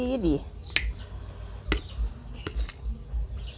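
Eating rice with a metal spoon from a ceramic bowl: three sharp clicks about a second apart, with small birds chirping faintly in the background.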